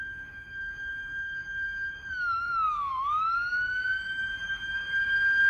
Emergency Ambulance Pass
An ambulance siren passing from left to right.
Ambulance, Alarm, Siren, Emergency